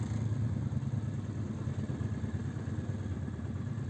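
Lifan 6.5 hp single-cylinder four-stroke engine of a homemade three-wheeled tractor, running at a steady speed as the machine drives along a dirt track.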